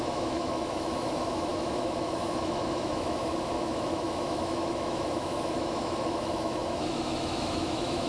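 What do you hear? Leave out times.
Steady cockpit drone of the ER-2's single F118 turbofan jet engine and the airflow over the canopy, heard from inside the cockpit, with a constant low hum.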